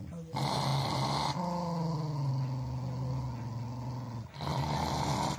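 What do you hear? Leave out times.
A small white spitz-type dog growling to guard its food from the owner's hand: long, low growls with short breaks.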